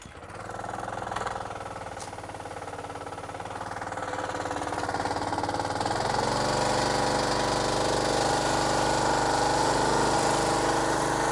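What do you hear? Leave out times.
Small gasoline engine on a pressure washer being started.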